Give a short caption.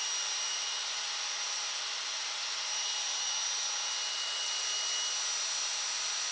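Wish knockoff brush hair dryer (a Revlon One-Step dupe) running on high.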